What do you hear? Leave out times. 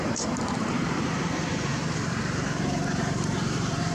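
Steady low outdoor rumble.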